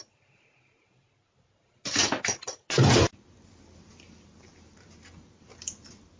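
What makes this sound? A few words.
toy drone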